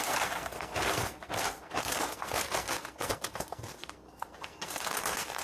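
Plastic bags crinkling and rustling as a plastic-wrapped bundle is pushed into a plastic carrier bag and folded up, in quick irregular crackles. There is a short quieter pause about three and a half seconds in.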